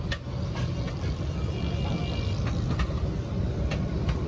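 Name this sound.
rumble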